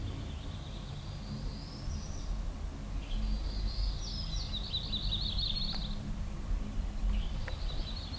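A songbird singing high, thin phrases three times, the middle one a rapid trill, over a steady low rumble.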